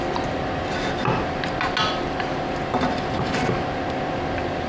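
Wooden spatulas scraping and knocking against a frying pan while working loose a thin omelette that is sticking to it, with sharp taps about a second and two seconds in and a few lighter ones after. A faint steady hum runs underneath.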